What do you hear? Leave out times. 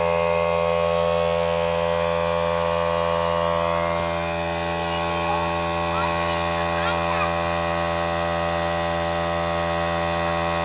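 Electric air pump running with a steady, unchanging hum while inflating an air mattress.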